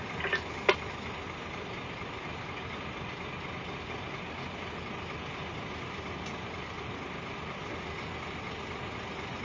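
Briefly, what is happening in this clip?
Steady running of a heavy 12-wheel Scania P440 dump truck's diesel engine, heard from inside the cab.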